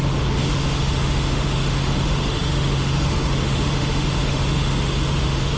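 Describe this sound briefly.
Helicopter in flight: loud, steady engine and rotor noise with a constant low hum.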